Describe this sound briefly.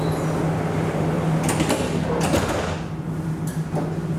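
Alstom Citadis tram standing at a stop with a steady electrical hum from its onboard equipment.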